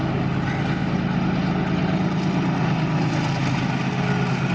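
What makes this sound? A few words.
freight train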